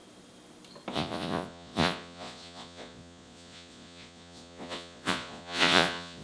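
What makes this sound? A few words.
refrigerator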